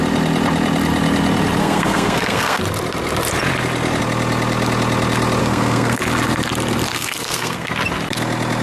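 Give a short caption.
A car engine idling steadily while the tyre rolls slowly over carrots, beets and tomatoes.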